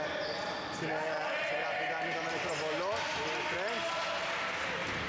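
Basketball bouncing on a hardwood court during live play, with voices calling out over it.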